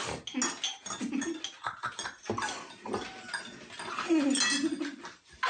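Metal forks, held in the mouth, clinking and scraping against ceramic plates as raw eggs are beaten, with vocal sounds mixed in and a man laughing near the end.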